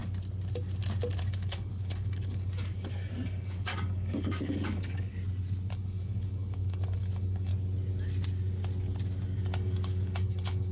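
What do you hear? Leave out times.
Irregular light clicks and taps of a small socket wrench working the cam sensor's mounting bolts and of the plastic sensor being worked loose from the synchronizer housing, over a steady low hum.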